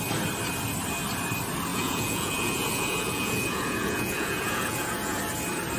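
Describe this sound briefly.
DSY 110 box-shell gluing machine running.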